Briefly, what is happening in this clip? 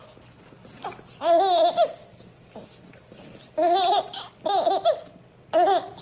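Baby laughing in about six short, high-pitched bursts of giggles, each rising and falling in pitch, with brief pauses between them.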